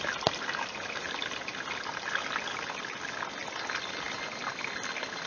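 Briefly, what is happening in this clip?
Small hillside stream trickling and pouring over rocks, a steady continuous water sound.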